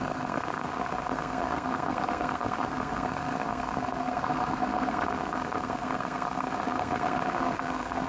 Sound effects > Other
Broken audio head crackle
Sound of a JVC BR-8600E VHS recorder's broken/misaligned audio head that outputs crackling/noise when the tape is in pause mode. Recorded via the BlackmagicDesign Decklink Studio 4K.
hiss, noise, record, dust, surface-noise, linear, crackle, head, VHS, analog